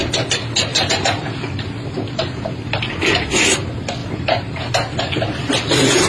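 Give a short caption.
A person noisily eating noodles: a quick run of wet chewing and lip-smacking clicks.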